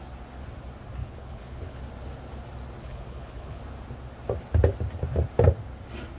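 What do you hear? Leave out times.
A very fine sanding sponge rubbed by hand over a plastic helmet shell, a steady soft scrubbing that scuffs the surface ready for primer.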